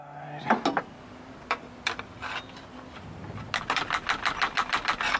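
Sharp metal clicks and taps from hand tools working the timing-belt guide loose on an engine, a few scattered ones first, then a quick run of even clicks, about seven a second, near the end.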